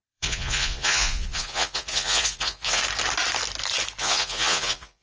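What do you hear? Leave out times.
Hobby tools and small plastic items handled and set down on a workbench: a run of clicks, taps and light scraping, stopping and starting abruptly many times.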